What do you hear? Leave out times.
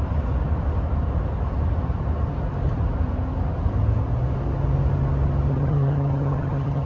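2018 Ram 1500 Big Horn pickup driving at road speed, heard from inside the cab: a steady low road-and-engine rumble.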